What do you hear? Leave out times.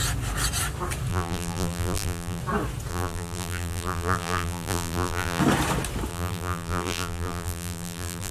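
Large knife scraping the scales off a snakehead fish on a wooden chopping board: a long run of short rasping scrapes and clicks.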